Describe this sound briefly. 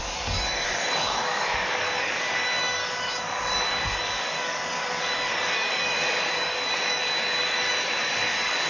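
Makita compact router running at speed, its bit cutting along the curved edge of an 18 mm MDF panel: a steady high whine over a hiss, with a dust extractor drawing through the hose on the router.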